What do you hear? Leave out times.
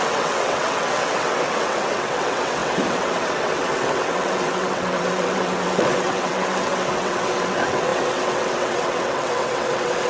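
Class 234 'Ludmilla' diesel locomotive with its V16 diesel engine running steadily at idle, a loud even drone with a constant hum, while it is slowly turned on a turntable.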